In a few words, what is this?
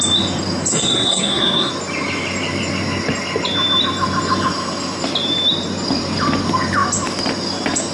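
bird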